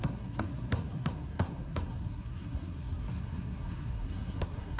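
Meat cleaver chopping grilled beef on a thick round wooden chopping block, sharp knocks about three a second, pausing for a couple of seconds midway and then starting again near the end. A steady low rumble runs underneath.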